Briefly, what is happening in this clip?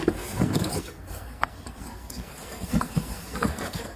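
Cardboard box scraping and rustling in several short bursts as a cat shifts about inside it and a hand works against the box's sides.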